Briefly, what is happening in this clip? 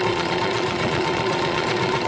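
Electric sewing machine running continuously while top-stitching a fabric lanyard.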